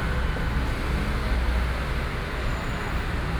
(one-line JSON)
{"title": "中山區聚盛里, Taipei City - Walking through the road", "date": "2014-04-03 11:25:00", "description": "Walking through the streets, Traffic Sound, Walking towards the north direction", "latitude": "25.06", "longitude": "121.53", "altitude": "23", "timezone": "Asia/Taipei"}